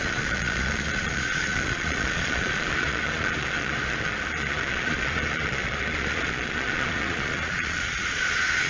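Loud, steady freefall wind rushing over a skydiver's camera microphone. It cuts off suddenly near the end.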